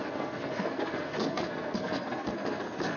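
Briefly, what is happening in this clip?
Summer toboggan sled rolling down a metal trough track.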